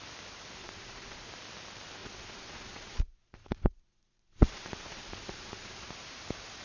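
Steady hiss and faint crackle of an old newsreel's optical film soundtrack with no programme sound. About three seconds in, a few loud pops with a second-long dropout between them, the last pop the loudest, then the hiss and scattered small clicks resume.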